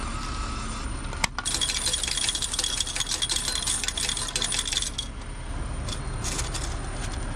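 Quarters clattering out in a fast, continuous rattle for about three and a half seconds, starting about one and a half seconds in after a single click, with a few more clinks near the end, over a steady low rumble.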